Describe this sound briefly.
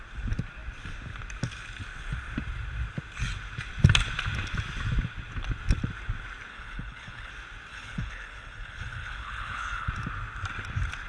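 Ice hockey skates scraping and carving the ice in repeated strokes, with a low rumble of wind and movement on the body-worn camera, and several sharp clacks of hockey sticks on the puck and ice.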